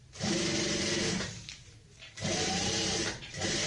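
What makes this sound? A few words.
sewing machine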